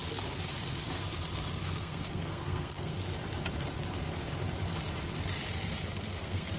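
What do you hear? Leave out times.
Sliced onions and green chillies sizzling in hot oil in a frying pan while being stirred with a spatula, over a steady low hum.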